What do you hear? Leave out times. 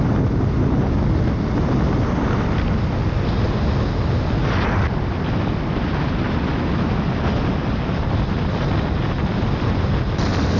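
Motorcycle ridden on an open road, its engine running under steady wind rush on the helmet microphone.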